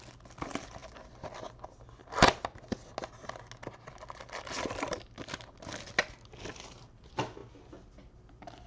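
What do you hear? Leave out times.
Clear plastic shrink-wrap crinkling and tearing as it is pulled off a cardboard box of trading cards, with the box and its packs handled. A few sharp knocks stand out.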